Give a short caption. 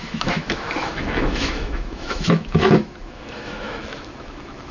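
The wooden carrying case of a Precision 612 tube tester being handled and opened: irregular knocks and clicks of wood and metal latches, with rubbing and handling noise between them.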